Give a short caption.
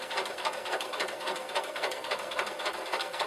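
Antique Lars Nilsson toy steam locomotive running on compressed air, its cylinders exhausting in a quick, even beat over the clatter of the spinning wheels and running gear.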